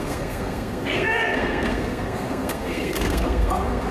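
Echoing sports hall full of many voices and a shout, with a few sharp slaps and thuds in the second half from aikido practitioners being thrown and breakfalling onto the tatami mats.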